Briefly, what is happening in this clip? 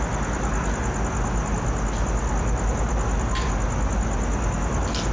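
Night trackside ambience: a steady high-pitched pulsing insect chorus over a low rumble from a distant approaching train.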